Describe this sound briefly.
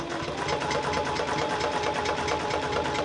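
Tuff Sew industrial walking-foot sewing machine on a servo motor, stitching through four layers of marine vinyl with heavy V92 thread and a size 21 needle.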